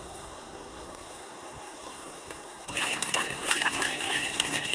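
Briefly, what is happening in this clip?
Wooden spoon stirring sauce in a wooden bowl.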